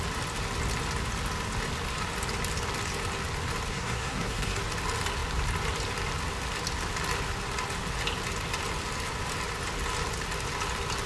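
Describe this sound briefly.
Steady rain falling.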